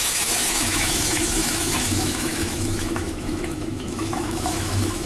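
Tamarind and tomato water poured through the fingers into a kadai of hot tempering oil: a loud sizzling hiss that fades steadily as the liquid keeps splashing into the pan.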